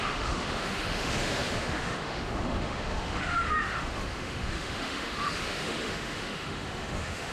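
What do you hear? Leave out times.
Surf washing onto a sandy beach in a steady wash of noise, with wind rumbling on the microphone.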